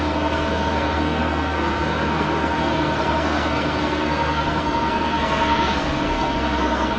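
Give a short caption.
Boeing 747-400's four turbofan engines running at low taxi power as the jumbo jet taxis and turns toward the runway: a steady whine with several held tones over a low rumble.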